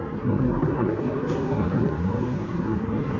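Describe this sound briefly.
Gusty wind buffeting the microphone, with the low drone of a jet airliner on final approach faint beneath it.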